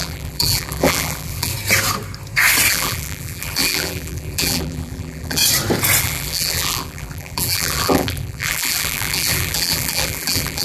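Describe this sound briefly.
Metal spatula scraping and clinking against a stainless steel wok while a saucy tofu stir-fry is stirred, over a steady sizzle.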